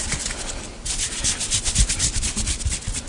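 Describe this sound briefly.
Bare hands rubbing and sliding fast against each other right at a microphone: skin-on-skin swishing in quick, continuous strokes.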